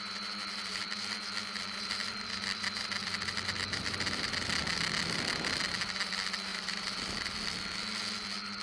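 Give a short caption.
SK450KK2 quadcopter's electric motors and propellers whining steadily in flight, recorded from a keychain camera fixed under the frame. The sound swells louder and rougher a few times.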